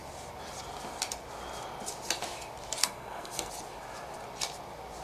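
Magic: The Gathering trading cards being handled and sorted by hand: faint, irregular light clicks and taps as cards are flicked through and laid onto piles on a table.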